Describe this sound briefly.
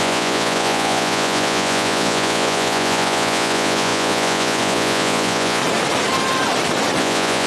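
A steady, even hiss that stays at one level without rhythm or change, with a few faint short calls now and then.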